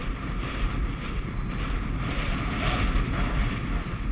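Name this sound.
wind noise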